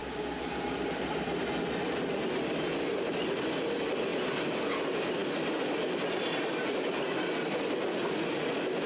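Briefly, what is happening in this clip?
A coal train's hopper cars rolling past at close range.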